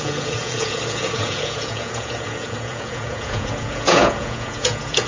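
Meat broth being poured from a saucepan into a hot pressure cooker of fried mutton, a steady watery hiss. About three and a half seconds in comes one loud clank, followed by a few lighter clicks.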